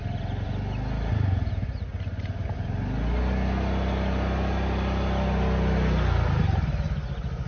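An engine running, with a steady low pulsing throughout. It grows louder about three seconds in and eases off again near the end.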